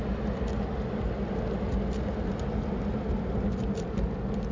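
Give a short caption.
Large ship's diesel engine droning steadily on the canal, a low hum with an even rumble underneath, with light clicks and rustles from the cats shifting in the wire bike basket.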